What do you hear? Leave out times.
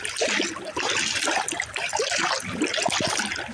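Lake water splashing and trickling against a paddled Pelican Argo 100XR kayak.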